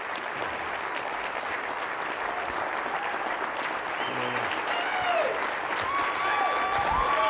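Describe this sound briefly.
A large audience applauding at length.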